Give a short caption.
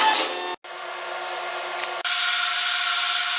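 Sheet aluminum pieces handled on a steel fixture table, giving occasional light clinks and clicks over a steady shop hum.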